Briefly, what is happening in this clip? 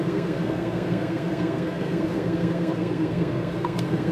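A vehicle engine idling steadily, with a couple of faint clicks.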